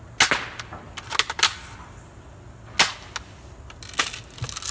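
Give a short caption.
Airsoft gun shots.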